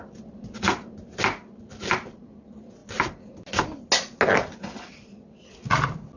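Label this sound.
knife chopping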